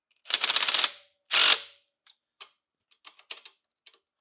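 Impact driver hammering in two short bursts, about a second and one and a half seconds in, running down the nut on an exhaust band clamp that binds on its threads. Light metallic clicks and taps follow.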